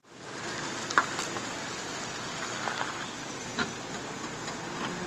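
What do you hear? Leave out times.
Outdoor noise through a phone microphone.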